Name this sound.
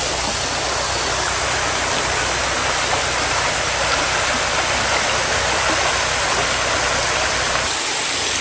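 creek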